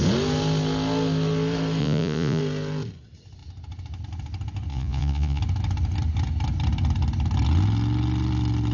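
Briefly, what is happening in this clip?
Mud-race buggy engine revving hard and running at high revs under full throttle, its pitch climbing and holding in three surges.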